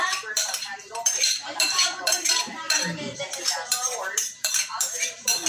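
A utensil scraping and tapping against the inside of a plastic mixing bowl in repeated quick, irregular strokes, a few each second, as a thick, creamy ice-cream mixture is scraped out into a plastic tub.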